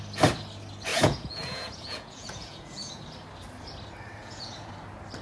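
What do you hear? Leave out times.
Cordless drill-driver running steadily as it drives screws into timber boards.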